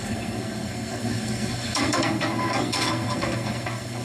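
Near quiet with a low steady hum, broken by a few faint clicks and light rattles about two to three seconds in.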